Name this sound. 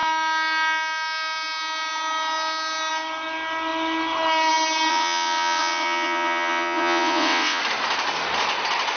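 passenger train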